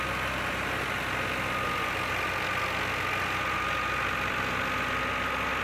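FIAT 480 tractor's diesel engine running steadily under load, driving a wheat thresher through its PTO, with the thresher running alongside. A thin, steady high whine sits over the engine drone.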